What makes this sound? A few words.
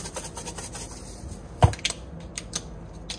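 spice shaker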